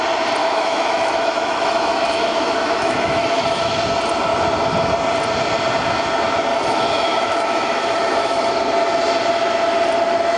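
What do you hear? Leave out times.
Vickers VC10's four rear-mounted Rolls-Royce Conway jet engines running at taxi power as the aircraft taxis: a steady jet rush with one clear whining tone held through it.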